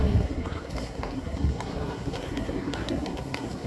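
Horse hooves clip-clopping on cobblestones: an irregular patter of sharp hoof strikes, over a low rumble that is strongest in the first half second.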